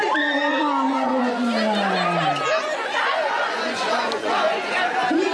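A crowd of teenagers chattering and calling out all at once, with one long tone sliding downward in pitch over the first two to three seconds.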